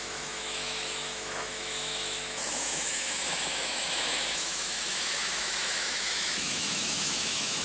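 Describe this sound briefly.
Pressure washer spraying water onto a car: a loud, steady hiss of the jet.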